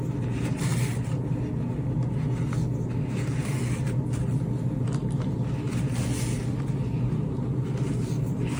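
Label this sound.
needle and yarn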